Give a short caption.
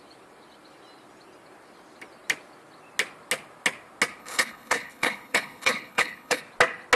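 Hammer driving nails into the timber of a workbench.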